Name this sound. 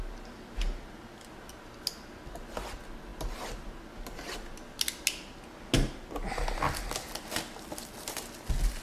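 plastic wrap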